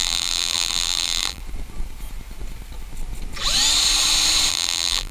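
Cordless drill-driver with a socket bit backing bolts out of a mini dirt bike's fork clamp. It runs twice for about a second and a half each, its motor whine rising quickly as it spins up and then holding steady.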